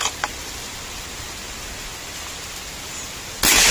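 A single sharp shot from a CBC B57 unregulated PCP air rifle in .177 (4.5 mm), fired near the end, with a brief tail after the crack.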